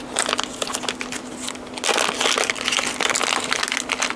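Small clear plastic parts bag crinkling as it is handled, in irregular crackles that become busier about two seconds in.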